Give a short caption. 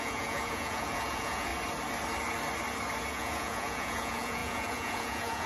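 Sujata electric mixer-grinder motor running steadily, blending mango milkshake in its tall jar.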